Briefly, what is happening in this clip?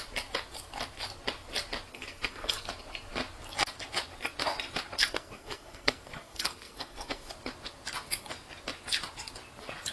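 Close-up biting and chewing of a chocolate-coated frozen banana on a stick, its chocolate-and-nut shell crunching in many short, irregular clicks.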